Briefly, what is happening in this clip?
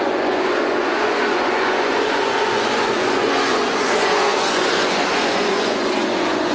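Several Pro Truck race trucks' Chevrolet crate engines running hard around an asphalt oval, overlapping engine notes rising and falling in pitch as the trucks go through the turns and past.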